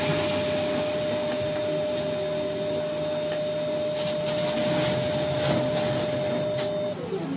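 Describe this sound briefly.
Automatic paint tinting machine dispensing colorants into a can of base paint.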